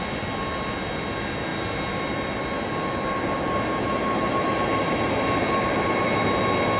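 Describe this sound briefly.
McDonnell Douglas KDC-10 tanker's jet engines running on the ground.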